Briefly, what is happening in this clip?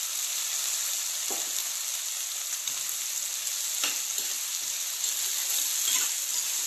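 Food frying in hot oil in a pan.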